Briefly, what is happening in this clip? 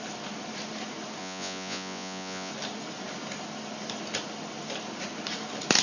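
Small metal tools and parts clicking and clinking as an RC truck's rear leaf spring and axle are fitted by hand. There are a few isolated clicks.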